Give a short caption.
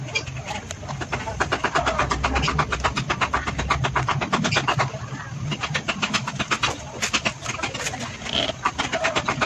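Geared hand-cranked coil winder turning steadily, its gears clicking rapidly as copper wire is wound onto a transformer bobbin. A bird coos now and then in the background.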